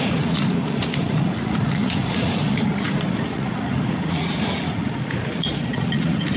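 Onion pulp squeezed in a cloth by rubber-gloved hands over a porcelain dish: wet squishing and cloth-and-glove rubbing, with light clicks against the dish and one sharper click about five and a half seconds in.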